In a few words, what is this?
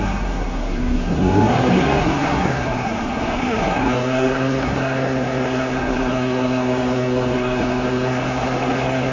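car engine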